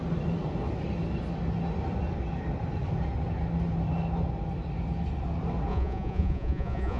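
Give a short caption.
TTC Toronto Rocket subway train pulling out of the station: its traction motors give a steady hum over the rumble of steel wheels on the rails.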